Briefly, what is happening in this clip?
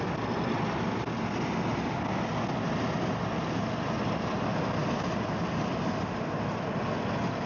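Steady road and engine noise of a vehicle driving at highway speed, heard from inside the cab.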